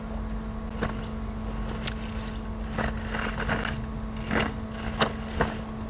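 Steady electrical hum from a homemade sewer camera rig, crossed by irregular knocks and scrapes as the camera is pushed along the sewer pipe. The knocks are few at first and come more often in the second half.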